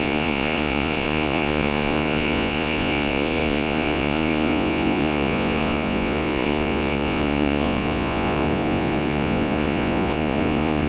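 New York City subway train rumbling through an underground station: a loud, steady rumble with no breaks.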